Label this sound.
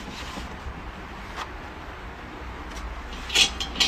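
cast iron pan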